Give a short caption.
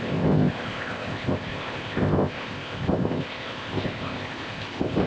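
Toyota Hilux pickup driving over a rutted dirt and mud road: a steady rumble of engine and tyres.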